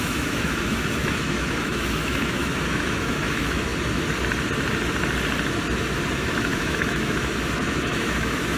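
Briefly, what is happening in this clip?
Cobbler's finishing machine running with an unbroken drone while the edge of a new Vibram rubber sole is held against its spinning wheel for fine finishing.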